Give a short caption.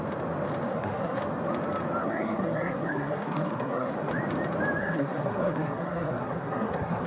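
Cabin noise of a Walt Disney World monorail train running at speed.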